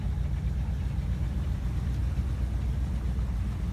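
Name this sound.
vehicle engine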